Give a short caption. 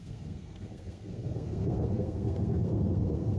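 Rolling thunder.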